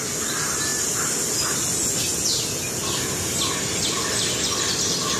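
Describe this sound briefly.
Daytime forest ambience.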